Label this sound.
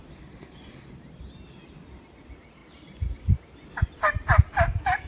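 turkey call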